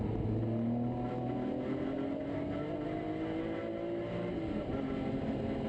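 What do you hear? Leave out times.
BMW E36 M3 race car's straight-six engine at full racing load, heard from inside the stripped, roll-caged cabin.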